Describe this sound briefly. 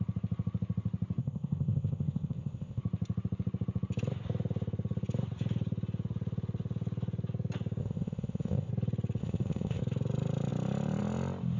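Suzuki Satria FU 150cc single-cylinder four-stroke motorcycle engine running in a homemade buggy.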